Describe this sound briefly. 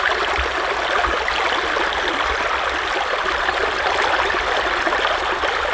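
Shallow stream running over rocks.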